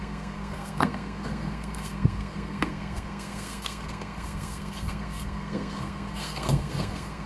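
Cardboard mailer being folded, pressed and handled, with scattered soft taps, knocks and rustles over a steady low hum.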